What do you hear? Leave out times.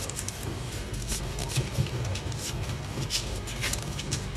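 Sheet paper being handled and folded, with many small, irregular crisp crackles and rustles over a faint steady low hum.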